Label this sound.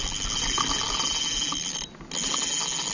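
fishing reel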